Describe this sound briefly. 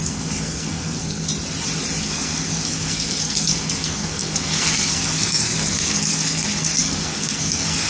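Breadcrumb-coated egg cutlets sizzling in hot oil in a shallow frying pan: a steady hiss with light crackles.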